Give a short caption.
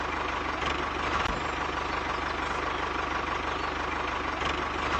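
The small motor of a miniature model tractor rig running steadily with a constant whine.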